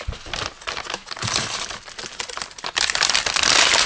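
Plastic kit parts bag crinkling as it is handled, with scattered clicks, getting much louder from about three seconds in.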